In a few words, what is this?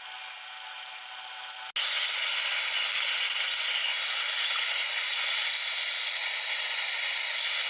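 belt grinder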